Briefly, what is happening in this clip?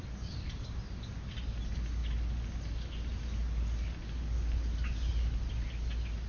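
Scattered short bird chirps over a low, uneven rumble.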